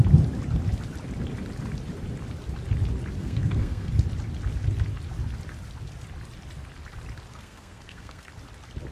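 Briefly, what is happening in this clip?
Steady rain falling with rolls of thunder.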